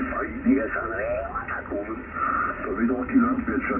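Amateur radio voice on lower sideband in the 40-metre band, received on an Icom IC-756 transceiver and heard from its speaker: a narrow, thin-sounding voice with nothing above about 3 kHz, over a light hiss, while the tuning knob is nudged.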